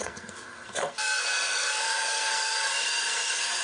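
A small knife scraping and paring a pine block, with a sharp click just after a second in; then a small power tool's motor running steadily with a high whine for about two and a half seconds, stopping abruptly.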